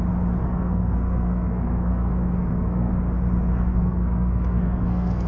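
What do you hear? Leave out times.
A steady low mechanical hum.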